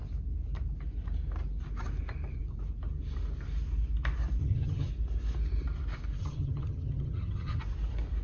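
Allen keys turning bolts in a metal bracket plate on a wooden chair frame: scattered small metallic clicks and short scraping and rubbing sounds as the bolts are hand-tightened, over a steady low hum.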